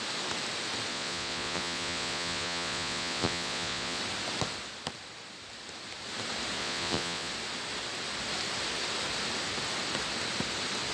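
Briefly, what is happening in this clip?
Heavy rain falling on bare ground: a steady hiss with scattered sharp drop splats, dipping briefly in loudness a few times.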